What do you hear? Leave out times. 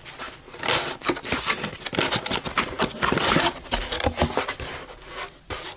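Cardboard box being opened by hand: flaps scraping and tearing and paper rustling in irregular bursts.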